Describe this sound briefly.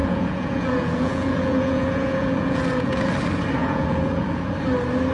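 Kobelco SK480LC crawler excavator's diesel engine running under load with a steady whine that wavers slightly, as its ripper tooth tears through broken rock, with a few faint cracks and scrapes of rock.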